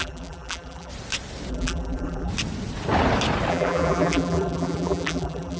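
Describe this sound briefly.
Heavy rain falling steadily.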